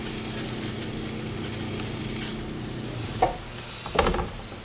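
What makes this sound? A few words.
pottery wheel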